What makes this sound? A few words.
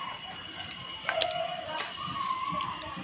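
crow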